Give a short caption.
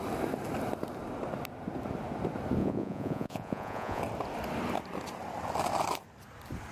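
Small cruiser skateboard's wheels rolling on a concrete sidewalk: a steady rumble, with occasional clicks as the wheels cross the sidewalk joints.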